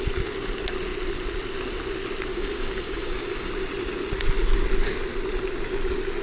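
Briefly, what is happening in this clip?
Steady splashing hiss of a pond's spray fountain, with wind rumbling on the microphone. Four sharp, short clicks from the baitcasting reel as the angler casts and works the lure.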